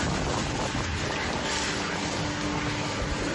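Wind buffeting a phone microphone outdoors, a steady rushing noise, with a faint steady low hum coming in about halfway through.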